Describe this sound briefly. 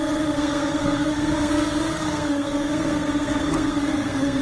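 Brushless motors and propellers of a Blackout Mini H FPV quadcopter heard from its onboard camera: a steady motor tone that rises and falls in pitch with the throttle.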